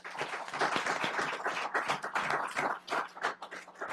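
Audience applauding, many hands clapping together at once.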